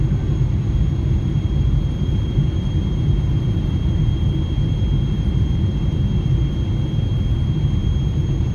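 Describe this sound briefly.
Airliner cabin noise during descent: a steady low rumble of engines and airflow, with a thin, steady high-pitched whine above it.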